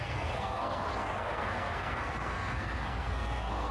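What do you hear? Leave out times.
Honeybees buzzing in a dense hum around an opened hive as a frame of brood is lifted out.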